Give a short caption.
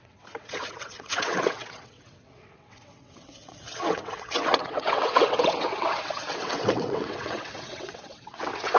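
Water pouring and sloshing.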